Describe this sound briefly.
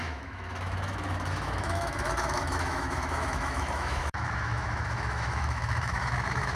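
Monster truck engine running loud and revving hard, its pitch rising and falling again and again as the truck drives the dirt arena.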